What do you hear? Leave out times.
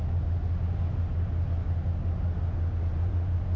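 A 40-foot trawler's diesel engine running steadily underway, a deep, even drone.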